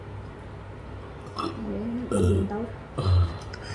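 A person's voice: wavering vocal sounds from about one and a half seconds in, with two short, loud, low sounds about a second apart.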